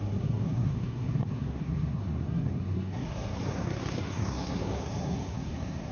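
Steady rumble of road traffic, with a brighter hiss coming in abruptly about halfway through and a single click before it.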